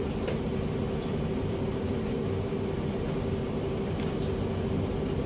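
Steady mechanical hum of room machinery, with one constant low tone and a low rumble, and a faint click about half a second in.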